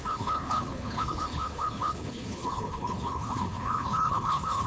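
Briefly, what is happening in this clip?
Zebra doves (perkutut) singing. Their rapid, trilled cooing phrases stay near one pitch and follow one another with short pauses, over a low steady rumble.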